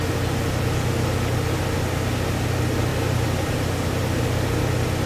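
A steady low hum under a faint even hiss, with no distinct events.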